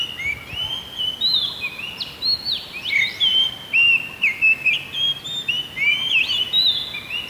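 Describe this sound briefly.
Oriental magpie-robin singing.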